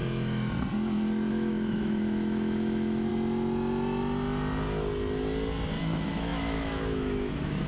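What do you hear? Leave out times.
Yamaha R1 inline-four sport-bike engine heard from the rider's seat under acceleration and roll-off through bends. Its pitch climbs and falls several times.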